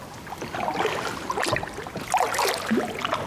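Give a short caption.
Kayak paddling on calm water: double-bladed paddle blades dipping and splashing in turn, with water trickling off the raised blade.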